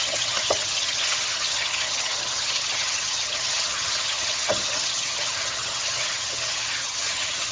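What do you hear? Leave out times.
Seasoned chicken pieces frying in hot oil with garlic, a steady sizzle. A wooden spoon stirs, scraping and tapping against the pan with small clicks.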